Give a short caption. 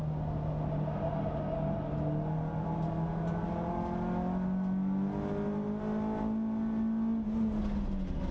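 The Peugeot 206 S16's 2.0-litre four-cylinder engine heard from inside the cabin, pulling hard on track.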